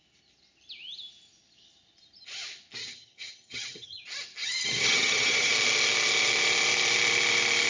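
Cordless drill driving a screw into the log end to fix a steel end plate: a few short bursts, then a steady run from about five seconds in. Birds chirp in the first second or so.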